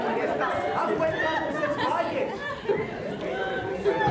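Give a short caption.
Several people talking at once, their voices overlapping in the reverberant space of a large hall.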